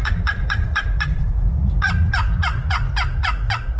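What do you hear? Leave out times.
Wild turkeys calling: two runs of rapid, clipped notes.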